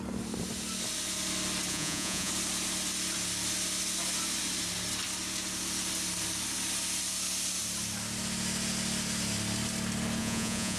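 Slipform concrete kerb machine's engine running steadily with a low hum, a constant hiss over it.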